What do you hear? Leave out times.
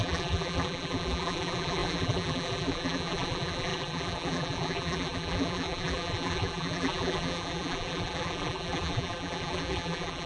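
Fried-snack extrusion line of twin-screw food extruders running: a loud, steady mechanical drone with a low hum and a thin steady high tone, unchanging throughout.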